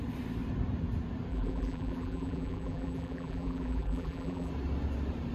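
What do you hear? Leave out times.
Volvo rear-loader garbage truck running stationary, its diesel engine and hydraulics giving a steady hum.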